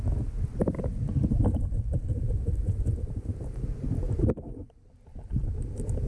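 Underwater camera noise: a low, uneven rumble of water moving past the camera housing as a freediver swims over the seabed, with scattered knocks and clicks. It drops away for about a second around four and a half seconds in.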